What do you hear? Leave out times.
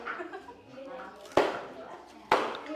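Cleaver chopping through roast pork.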